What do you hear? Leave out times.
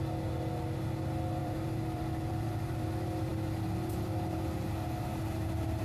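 Rail-grinding maintenance train working the track: a loud, steady heavy-machinery drone with several held tones.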